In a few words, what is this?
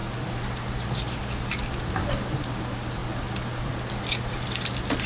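plastic wrapping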